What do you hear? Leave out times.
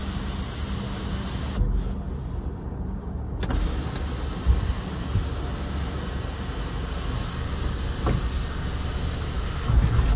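Electric moonroof motor running in a 2018 Subaru Forester's cabin, over a steady low hum.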